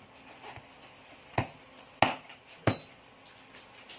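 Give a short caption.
A kitchen knife chopping fried chicken on a plastic cutting board: five sharp knocks of the blade striking the board, spaced irregularly.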